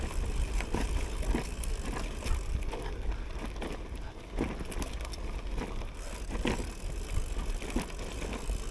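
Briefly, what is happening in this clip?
Cube Cross Race gravel bike rolling over a forest dirt trail: tyres on dirt and the bike rattling over bumps, with many small knocks, under a steady low rumble.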